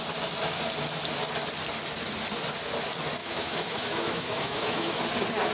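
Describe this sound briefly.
Heavy rain pouring down, a loud steady hiss of drops hitting the lawn, paving and porch floor.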